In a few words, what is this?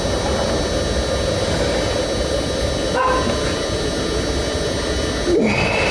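dog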